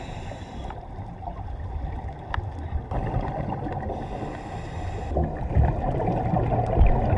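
Underwater ambience picked up by a diver's GoPro: water gurgling and bubble noise with a low rumble. The sound changes abruptly about three times, at the edits between shots, with a single low thump near the end.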